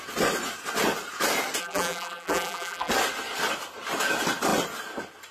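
A wire cage being stomped on repeatedly, about two stomps a second: boots crunching the metal wires, which rattle and clatter with each blow.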